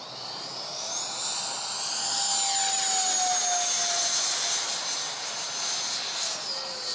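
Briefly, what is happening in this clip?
Electric ducted fan of a Freewing JAS-39 Gripen RC jet (80 mm nine-blade fan on an inrunner motor) whining on a fast low pass.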